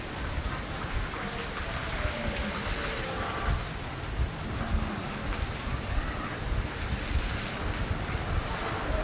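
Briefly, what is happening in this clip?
Steady hiss of falling water, spreading evenly across the whole range with no pauses.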